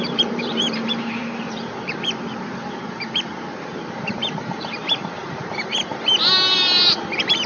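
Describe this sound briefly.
Outdoor pasture ambience: small birds chirping on and off over low background noise.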